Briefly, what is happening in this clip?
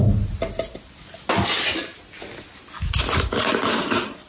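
Small plastic slime containers being handled, opened and their contents tipped into a glass dish of slime.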